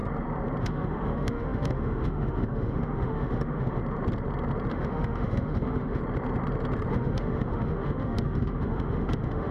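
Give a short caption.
Wind rushing over a handlebar-mounted camera's microphone, with the rumble of a bicycle rolling on asphalt.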